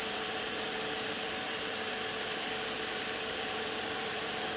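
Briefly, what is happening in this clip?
Steady whir of an electric fan or blower with a constant hum, unchanging throughout.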